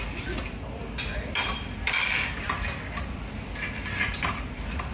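A series of clinks and clatters from metal serving tongs, trays and dishes at a buffet counter, heard over a steady low background rumble.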